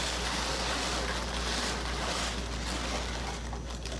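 Tissue paper rustling and crinkling as a gift is pulled out of a small cardboard box, busiest in the first couple of seconds and then quieter.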